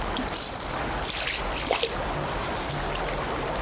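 Shallow stream current running steadily over rocks, with a few splashes about half a second to two seconds in as a hooked brown trout thrashes in the shallows.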